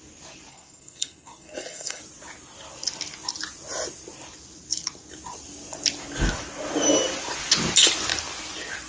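A person chewing and biting on chicken feet: soft wet mouth sounds and small clicks. A dull low knock comes in the second half, and the loudest sharp click follows soon after.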